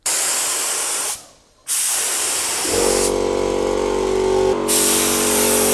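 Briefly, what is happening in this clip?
A compressed-air gravity-feed spray gun sprays PVA mold release.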